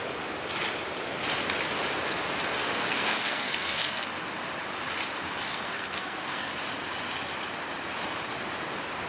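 Steady rushing outdoor noise, like wind over the microphone or distant flowing water. Over it come bursts of rustling and crunching from dry grass and leaves, as someone walks through the hillside grass carrying cut leafy branches. The rustling is strongest in the first half.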